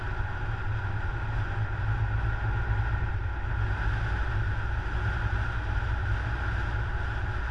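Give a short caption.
A car driving at road speed: a steady, loud rumble of engine, tyres and wind, heard from a camera mounted on the car's bonnet.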